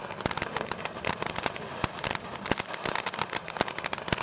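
Fireworks crackling and popping in a fast, dense string of cracks, with a few louder bangs standing out.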